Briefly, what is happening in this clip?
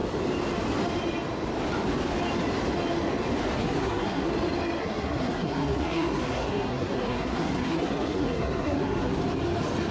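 Cars of a mixed freight train rolling past: a steady, continuous rolling noise of steel wheels on rail, with irregular clicks as the wheels cross the rail joints.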